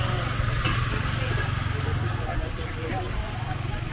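Street ambience: passers-by talking over a steady low vehicle-engine rumble, which eases slightly near the end.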